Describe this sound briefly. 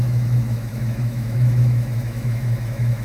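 1967 Ford Mustang GT S-Code's 390 cubic-inch big-block V8 idling steadily through its dual exhaust.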